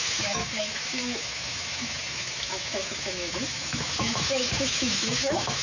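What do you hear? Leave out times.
Chopped red onions sizzling in very hot oil in a ceramic-coated wok.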